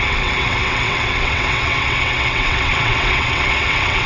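Steady wind rush over a helmet-mounted action camera with the low drone of a dual-sport motorcycle's engine underneath, riding at a constant speed.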